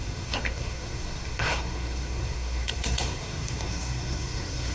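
Wooden spoon stirring sauce in a pan on a gas camp stove: a few soft scraping strokes, then a quick cluster of sharp knocks about three seconds in, over a steady low rumble.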